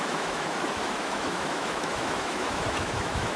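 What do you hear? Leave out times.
A rippling river running, a steady wash of flowing water.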